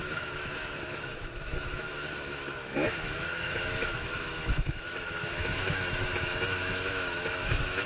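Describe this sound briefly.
KTM 300 XC's single-cylinder two-stroke engine, heard from on the bike, revving up and down again and again under hard riding. Frequent knocks and clatter come from the bike over rough ground.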